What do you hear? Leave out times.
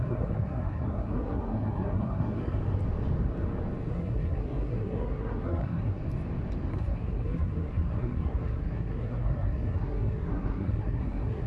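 In-cabin sound of a 2015 Honda Mobilio RS at high speed: a steady rumble of road and wind noise with the engine running hard.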